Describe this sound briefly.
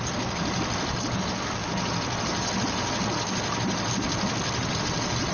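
Boat motor running steadily at low speed, a constant low hum under a steady hiss of wind and water.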